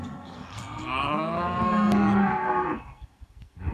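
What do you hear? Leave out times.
Several young cattle mooing almost without pause, their calls overlapping.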